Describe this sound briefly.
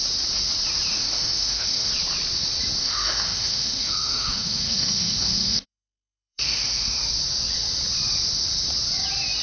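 A steady, high-pitched chorus of insects shrilling without a break.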